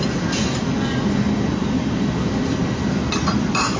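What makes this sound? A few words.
dishes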